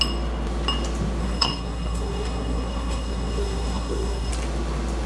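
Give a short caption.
Metal spoon and fork clinking and scraping against a bowl during eating.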